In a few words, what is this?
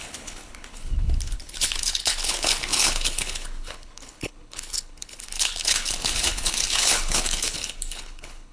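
card pack wrapper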